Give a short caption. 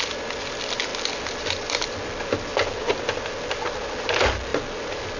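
Irregular light plastic clicks and ticks from a hand-operated Lego garbage truck compactor as its packer mechanism is worked.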